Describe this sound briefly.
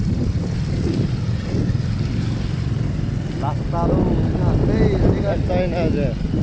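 Motorcycle engines running steadily at low speed over a rough dirt track, a continuous low drone throughout, with voices calling out now and then.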